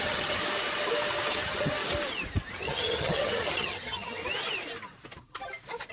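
Stick vacuum cleaner running over carpet, a steady motor hiss whose pitch dips and swells as the nozzle is pushed around. It drops away about five seconds in.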